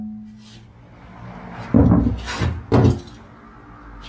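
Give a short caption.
Rusty pressed-steel lawn mower deck being handled and knocked down onto a wooden workbench: several thuds, the first with a short metallic ring, with scraping between them.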